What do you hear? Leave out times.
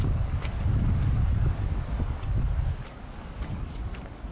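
Wind buffeting the microphone in gusts over a stony shoreline.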